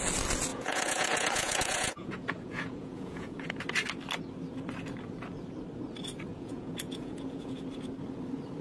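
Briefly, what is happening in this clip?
Steel workpieces handled and scraped by hand: scattered clicks and light knocks.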